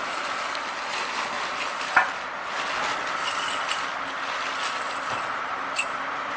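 Steel parts of a chalk-making machine being handled during assembly: one sharp metallic clank with a brief ring about one and a half seconds in, as the steel tray is fitted onto its stand, and a couple of lighter knocks later, over a steady background hiss.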